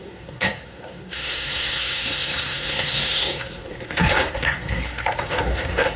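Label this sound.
water tap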